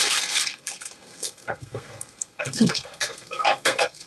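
Rustling and handling noises from rummaging through craft supplies and paper for a pen: a burst of rustling in the first second, then scattered small taps and scrapes.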